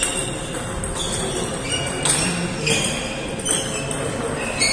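Table tennis balls knocking against bats and tables: an irregular series of sharp, ringing clicks, about one every half second to a second, echoing in a large hall.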